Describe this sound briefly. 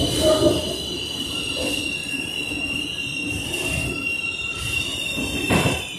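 R62A subway car running on the track, heard from inside the car.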